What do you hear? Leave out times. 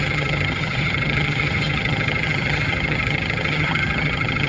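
Motorboat engine running steadily under way, a fast even low pulse. A few faint short gull calls over it.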